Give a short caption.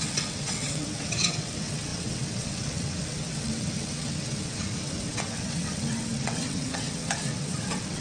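Chopped garlic sizzling in oil on a steel teppanyaki griddle. Metal spatulas scrape and click on the plate in spells.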